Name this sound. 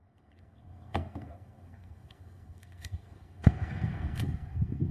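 pistol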